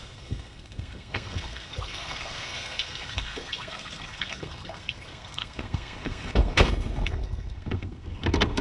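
Nylon fabric of a pop-up ice-fishing shelter rustling as it is pulled back, with scattered small clicks. Near the end come several loud knocks and a low rumble on the microphone.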